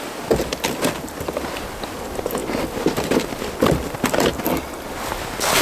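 Footsteps crunching through snow, irregular, with a few sharper cracks and knocks.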